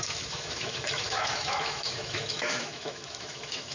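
Hot oil sizzling and bubbling in a steel kadai around a puffed rice-flour neypathal being deep-fried and turned over. A single sharp clack about two and a half seconds in, the perforated skimmer against the pan.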